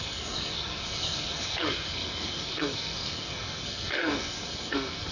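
Frog calls: four short, loud calls that each slide quickly downward in pitch, in two pairs of a longer call followed by a shorter one.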